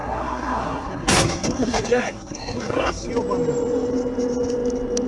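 A car's engine running louder, then a single loud bang about one and a half seconds in, followed by shouting voices and a steady held tone.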